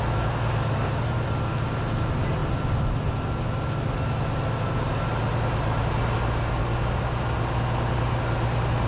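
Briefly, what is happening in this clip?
Freightliner Cascadia semi truck's diesel engine running with a steady low drone as the truck moves, heard from a camera mounted on the outside of the cab.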